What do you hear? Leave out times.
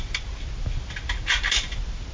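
Sharp metallic clacks from an AK-type rifle on a firing bench.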